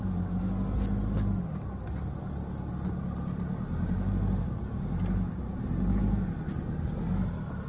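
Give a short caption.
Four-wheel-drive engine running and revving up and down as the vehicle crawls over a rough dirt track.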